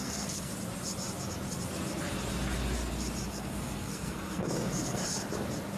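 Marker pen writing on a whiteboard: faint, scattered scratchy strokes, with one louder stroke a little before four and a half seconds in.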